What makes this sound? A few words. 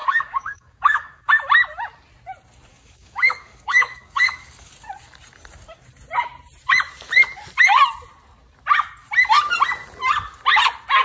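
dog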